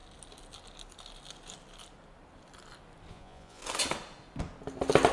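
Ice cubes from a metal scoop settling in a tall glass with faint clinks. Then come two louder bursts of crunchy, rattling clatter, about three and a half and four and a half seconds in.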